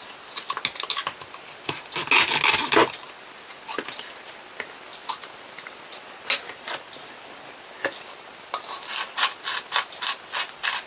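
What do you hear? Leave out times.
A small hacksaw cutting through the plastic end of an electric toothbrush handle.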